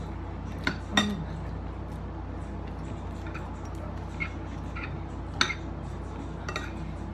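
Metal forks clinking against dinner plates in a handful of scattered sharp clicks, the loudest about a second in and again near the six-second mark, over a steady low hum.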